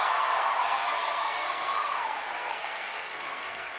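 Large audience applauding with some cheering voices, loudest at first and dying down gradually.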